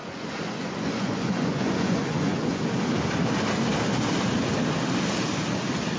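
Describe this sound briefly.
Ocean surf.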